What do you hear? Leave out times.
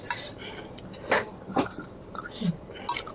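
Metal fork clinking and scraping against a plate.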